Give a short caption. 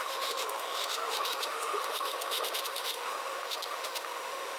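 Metal flex nib pen scratching faintly across paper in many quick, short strokes.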